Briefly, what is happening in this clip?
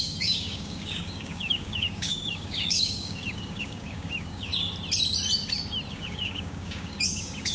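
Ducklings peeping.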